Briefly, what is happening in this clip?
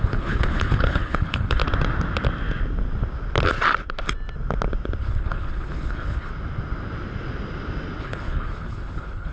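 Wind rushing over a GoPro in flight under a paraglider: a steady buffeting rumble on the microphone, with scattered sharp clicks and knocks.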